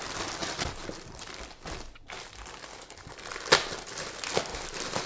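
Plastic poly mailer bag crinkling and rustling as it is handled and its contents are pulled out, with one sharp crack about three and a half seconds in.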